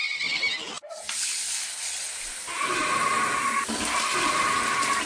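A toilet flushing with a pitched 'grrrr' growl laid over it twice in the second half. A short, high-pitched version of the growl cuts off about half a second in.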